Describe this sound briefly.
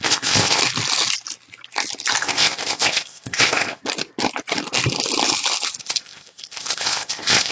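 Foil wrappers of Panini Euro 2016 Prizm soccer card packs being torn open and crumpled by hand, crinkling in bursts with short pauses between.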